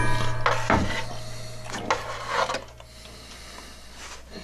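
Hammer blow on a steel punch held against a Wilton bullet bench vise, trying to drive out a seized pin: a sharp metallic strike at the very start, then ringing that dies away over about three seconds, with a few lighter knocks along the way. A steady low hum runs underneath.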